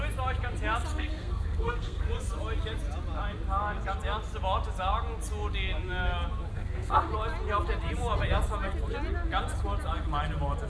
11.10.2008 13:40 Demonatration gegen Vorratsdatenspeicherung und Überwachungsstaat
demonstration against governmental data storage and surveillance
Berlin, Germany, 11 October 2008